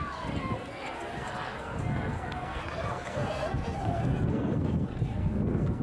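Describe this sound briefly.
Spectators shouting and cheering, many voices overlapping, over the footfalls of a large pack of cross-country runners on grass.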